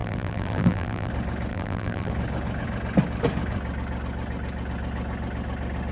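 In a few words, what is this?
tractor engine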